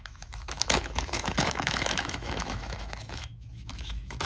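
Thin plastic bag crinkling as hands open it and take out small game tokens, a dense run of crackles lasting about two and a half seconds, then fainter rustling near the end.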